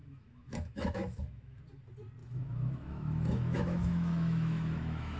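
A laminated card clacks a few times in quick succession against the plastic board of a paper cutter. A louder steady drone follows for about three seconds, fading near the end.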